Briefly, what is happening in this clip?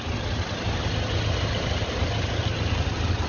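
Toyota Land Cruiser Prado's 2.7-litre four-cylinder petrol engine idling steadily, heard with the hood open.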